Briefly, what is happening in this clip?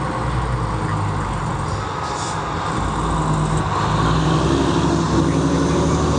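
Heavy fire rescue truck's diesel engine running as the truck pulls away and drives past, growing louder as it approaches.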